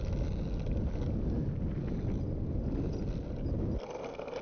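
Skateboard wheels rumbling over asphalt at speed, with wind buffeting the microphone. The deep rumble drops away suddenly about four seconds in.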